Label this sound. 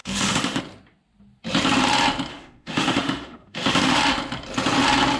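sewing machine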